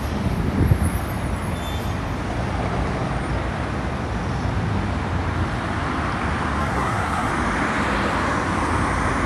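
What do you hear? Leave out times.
Road traffic: a steady low rumble of engines.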